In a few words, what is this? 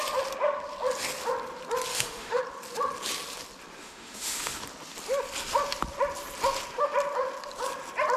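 dog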